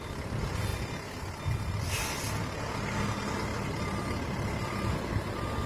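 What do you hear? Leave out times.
Heavy flatbed truck's diesel engine running as it manoeuvres slowly, with its backup alarm sounding repeated beeps.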